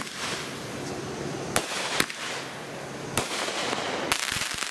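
Consumer aerial fireworks going off: about six sharp bangs at uneven intervals over a steady background hiss.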